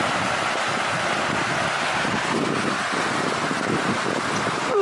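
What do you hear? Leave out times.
Steady rush of a rain-swollen beck tumbling over small rocky cascades below a waterfall, with faint irregular low thumps throughout.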